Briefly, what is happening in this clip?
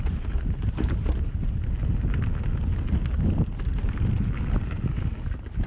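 Wind buffeting the microphone of a mountain bike's action camera as the bike descends a dirt forest trail, with the tyres rumbling over the ground and frequent rattles and knocks from the bike over bumps and roots.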